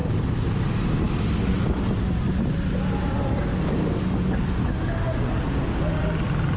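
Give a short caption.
Motorcycle riding through town traffic.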